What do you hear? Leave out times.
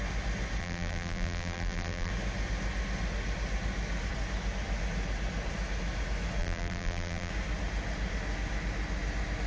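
Motor cruiser's inboard engines running under way, heard from inside the wooden cabin: a steady low drone with a fast, even throb over a rushing hiss.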